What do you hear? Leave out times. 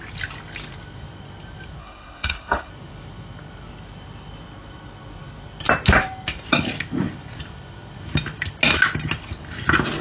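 A utensil clinking and knocking against a ceramic bowl at irregular intervals as raw goat meat is mixed in liquid.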